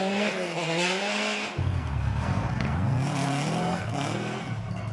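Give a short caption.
Rally car engines revving hard and falling away again and again through gear changes as the cars pass one after another. The sound changes abruptly a few times, and one stretch carries a deep rumble.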